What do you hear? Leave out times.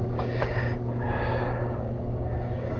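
A person breathing close to the microphone over a steady low hum.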